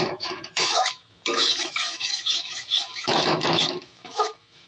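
Metal spatula scraping and stirring peanuts in sugar syrup around a metal pan, in irregular strokes with short pauses. The strokes are loudest about three and a half seconds in.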